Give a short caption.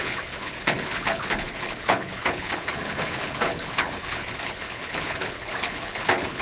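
Rain on a tin roof: a steady patter with many irregular heavier drops striking the metal.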